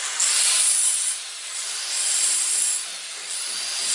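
Handheld electric marble cutter with a diamond blade cutting a granite threshold strip: a loud, harsh grinding hiss that starts suddenly and swells and dips as the blade bites into the stone.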